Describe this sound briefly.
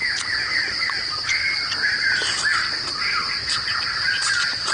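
Woodland ambience: a steady, high-pitched insect drone, with long runs of rapid, repeated, chattering bird calls that break off and start again. Scattered sharp clicks and smacks of hand-eating come through.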